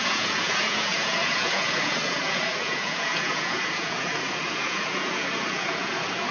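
Steady outdoor background noise: an even hiss, strongest in the upper range, with no distinct events.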